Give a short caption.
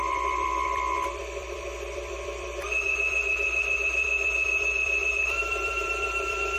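Mini table saw's motor running with a steady whine whose pitch jumps in sudden steps several times as the speed setting is changed on its variable-speed controller. It is loudest.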